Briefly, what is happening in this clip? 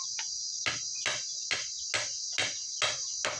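Machete chopping into a bamboo stick set on a wooden block.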